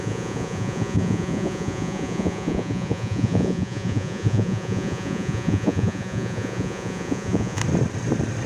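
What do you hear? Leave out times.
Motor scooter engine running steadily while riding, with wind buffeting the microphone in irregular gusts.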